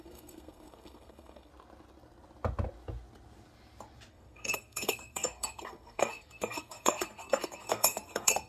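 Metal teaspoon beating a coffee mixture in a ceramic mug, clinking rapidly against the sides for about four seconds. A single dull thump comes first, about two and a half seconds in.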